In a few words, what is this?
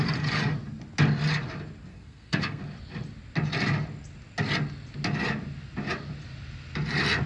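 scraping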